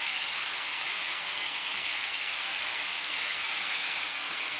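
Thin-sliced sirloin steak, mushrooms and red onion sizzling in a hot frying pan, a steady, even hiss.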